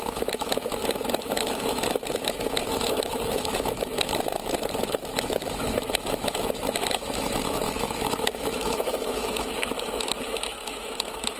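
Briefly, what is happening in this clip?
Mountain bike ride heard through an on-board action camera: a steady rolling rumble from the tyres on the dirt trail, with frequent clicks and rattles as the bike goes over bumps.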